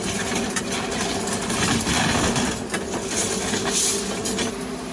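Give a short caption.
Menzi Muck M545x walking excavator's diesel engine running steadily under hydraulic load, with irregular loud cracking and crunching of reinforced concrete as its demolition grapple, and later its hydraulic hammer, break up the slabs.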